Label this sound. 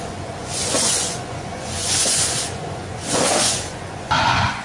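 animal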